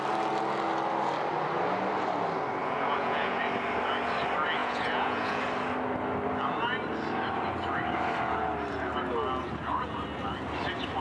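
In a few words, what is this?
pickup truck engine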